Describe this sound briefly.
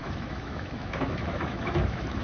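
Small Komatsu D20A bulldozer at work: its diesel engine drones low under a dense crackle and clatter of steel tracks and pushed soil and stones.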